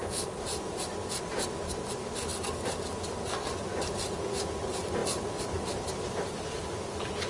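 Felt-tip marker scratching in short strokes on cast aluminium, about three faint strokes a second. The surface is being blacked out so that filing will show up on it.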